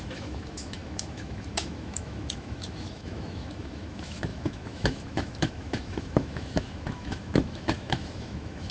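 Eating by hand: wet chewing clicks, then fingers mixing rice and curry on a steel plate. A busy run of sharp, wet clicks and smacks starts about four seconds in.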